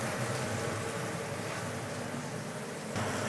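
Steady kitchen background noise: an even hiss over a low, fan-like hum, with a small step up in level just over two and a half seconds in.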